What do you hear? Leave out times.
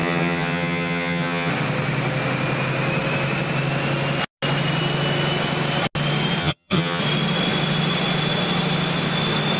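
InterCity 125 (HST) high-speed diesel train running past on the platform road.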